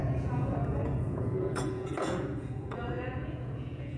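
Tableware clinking at a restaurant table: two sharp clinks about two seconds in, then a lighter one, over a background murmur of voices.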